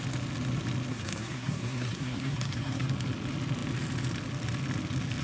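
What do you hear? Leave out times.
Pellet grill's draft fan running with a steady low hum.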